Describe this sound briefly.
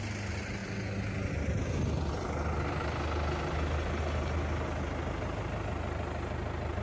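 Road traffic on a snow-covered street: cars driving past one after another, swelling and fading, over the steady low hum of a heavy engine running nearby.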